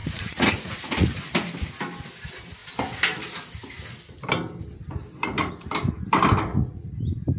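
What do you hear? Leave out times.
Dry grass cuttings rustling and sliding out as a wheelbarrow made from a half-cut barrel is tipped and emptied onto a heap. Many small crackles and clicks come through.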